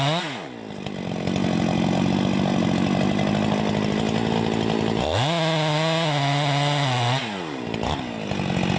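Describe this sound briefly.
Two-stroke chainsaw cutting into a large tree trunk.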